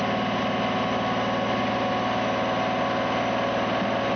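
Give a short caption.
Pacific-Tek PV-350 truck-mounted vacuum excavator running steadily, its engine and vacuum blower giving a loud, even hum with several held tones as the suction hose draws soil out of a cored hole.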